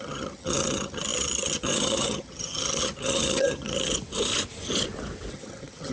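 Domestic cat purring hard close to the microphone, the purr pulsing about twice a second with its breathing and fading near the end. There is a single sharp click a little past midway.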